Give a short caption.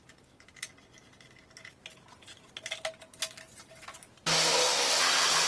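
A cordless power tool backs out the bolts holding the lawn mower engine's shroud.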